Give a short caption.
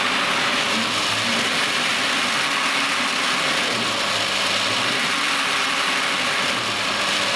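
Brewery wort pump running with a steady racket as near-boiling wort is pumped through a plate chiller: cavitation, which the brewer thinks is steam forming bubbles inside the pump housing. Cooling water rushes from the chiller's outlet hose alongside.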